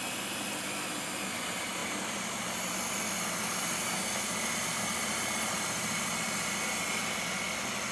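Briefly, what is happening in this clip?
Ninja food chopper's motor running steadily without a break, its blades chopping a potato mixture.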